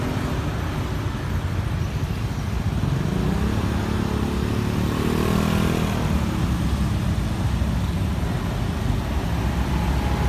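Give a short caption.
Scooter and car engines in slow city traffic, heard from a moving scooter: a continuous low running sound whose pitch rises and falls as the bikes pull away and slow.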